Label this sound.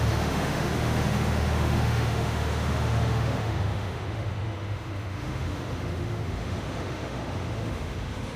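forklift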